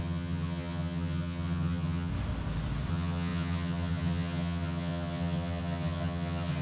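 ATV engine running hard under heavy throttle as the quad ploughs through a deep mud hole, its spinning tyres churning and throwing mud and water. Loud and steady throughout.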